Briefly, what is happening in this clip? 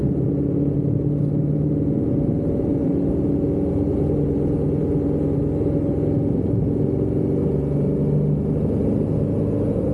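Road vehicle driving at a steady speed: a continuous engine note with road noise underneath, its pitch drifting only slightly.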